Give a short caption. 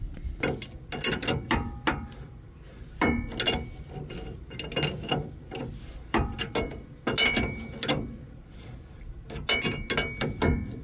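Steel adjustable wrench clicking and clinking against a nut at the ball-joint end of a steel track bar as it is turned and reset in short strokes.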